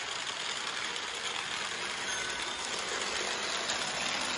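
Postwar Lionel O gauge locomotives, a 681 steam turbine and a 1656 0-4-0 switcher double-heading a long freight train, running past on three-rail track. The motors and wheels make a steady rumble and whir.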